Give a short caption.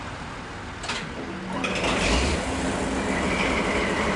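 JNR Class DE10 diesel locomotive's V12 diesel engine starting.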